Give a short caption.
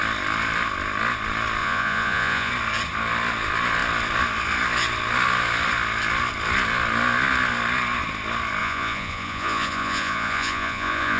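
Dirt bike engine revving up and down as the bike is ridden, heard from a camera mounted on the bike.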